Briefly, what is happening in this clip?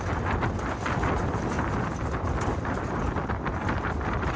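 Wind buffeting the microphone and road noise from an open-topped galvanised livestock trailer being towed behind a car, its metal panels rattling and knocking continually.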